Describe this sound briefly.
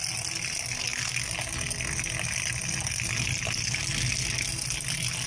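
Water gushing in a steady stream from a roof water tank's overflow pipe and splashing onto the ground below: the tank is overflowing.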